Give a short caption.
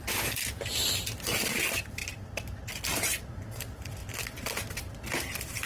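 Handling of a cardboard shipping box and its plastic wrap.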